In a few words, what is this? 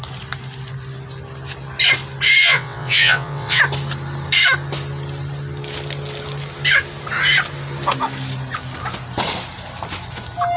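chicken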